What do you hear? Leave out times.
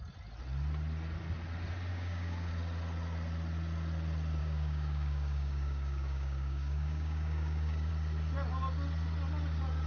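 Land Rover Defender's engine running steadily close by.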